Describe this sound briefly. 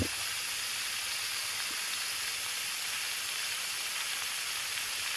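Water spraying under pressure from pinhole leaks in a plastic water pipe, a steady hiss of fine spray.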